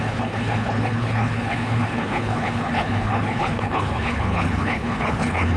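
A dog panting hard and fast after running around the yard, short rhythmic breaths about three a second.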